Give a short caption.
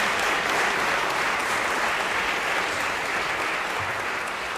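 Audience applauding after a quiet moment.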